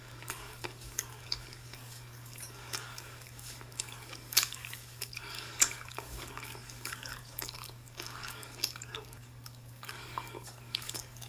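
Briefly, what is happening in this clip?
Close-miked chewing of chewy ramie-leaf rice cake (mosi-tteok).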